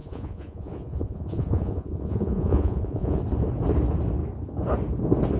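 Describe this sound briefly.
A car rolling slowly along an asphalt driveway.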